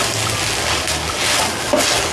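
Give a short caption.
A spatula stirring sabudana khichdi in a frying pan, scraping and clattering against the pan.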